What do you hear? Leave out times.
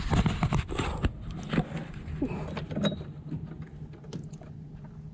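Sharp clicks and light knocks of fishing tackle being handled in a wooden boat.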